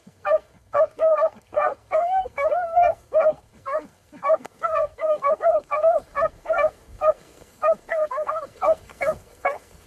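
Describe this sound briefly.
Beagles giving tongue on a rabbit trail. There are a few single barks.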